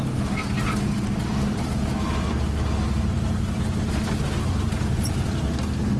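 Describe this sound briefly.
4x4 vehicle's engine heard from inside the cab while driving fast over dirt, the revs rising and falling again and again as it accelerates and shifts, over a steady rush of road and wind noise.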